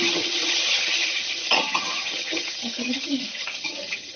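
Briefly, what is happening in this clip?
Hot oil in an aluminium kadai sizzling loudly as green vegetable pieces fry in a tempering of dried red chillies and five-spice.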